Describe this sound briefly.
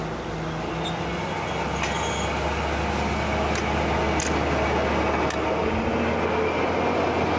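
KiHa 20-series diesel railcar running, its engine a steady mechanical sound.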